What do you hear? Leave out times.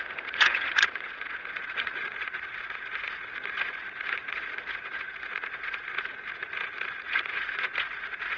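Steady riding noise from a bicycle rolling over a paved path, broken by sharp clicks and knocks as bumps jolt the bike and its camera mount.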